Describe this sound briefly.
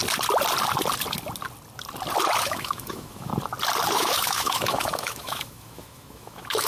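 Rubber boots wading and splashing through thin, liquid mud, in several spells of sloshing and splattering with short pauses between.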